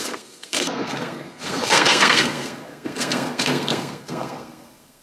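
Sheets of paper being leafed through and shuffled close to a lectern microphone: several irregular rustling bursts, the longest about two seconds in.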